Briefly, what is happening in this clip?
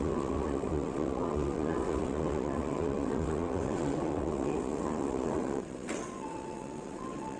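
Nagano Electric Railway 8500-series (ex-Tokyu) electric train heard from inside a car. It runs loudly through a tunnel with a rising motor whine.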